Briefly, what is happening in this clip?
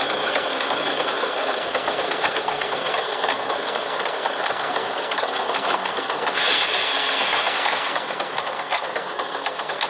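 Diesel engine of a semi-crawler tractor pulling a soil fumigant injector, getting louder as it comes up and passes close.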